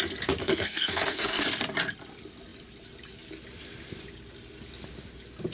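Glock 27 pistol parts and cleaning liquid dumped from a glass beaker into a perforated plastic box in a sink: a splash with the parts clattering for about two seconds, then a quieter steady trickle of water.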